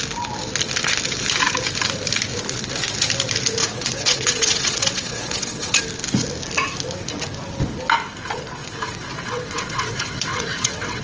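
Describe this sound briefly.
Light clinks and knocks of a spatula in a small nonstick frying pan.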